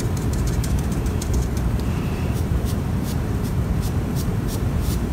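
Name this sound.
paintbrush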